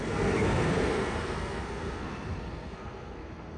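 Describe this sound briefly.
A c2c electric multiple-unit passenger train running past on the rails.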